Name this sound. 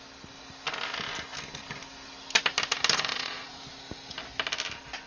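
plastic parts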